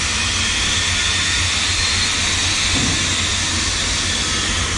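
Steam locomotive C58 363 giving off a steady hiss of escaping steam.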